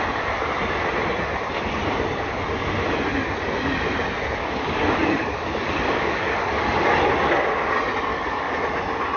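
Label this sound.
train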